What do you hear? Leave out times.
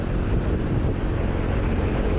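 Motorcycle engine running at a steady cruising speed under heavy wind noise on the microphone.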